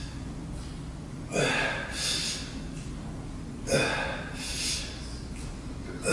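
A man's hard, forceful breaths, about every two and a half seconds: each a sharp exhale followed by a softer breath, in time with his reps of seated bent-over dumbbell raises.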